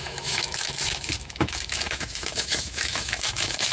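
A Topps Allen & Ginter baseball card pack being torn open by hand. The paper wrapper crinkles and tears in faint, irregular crackles.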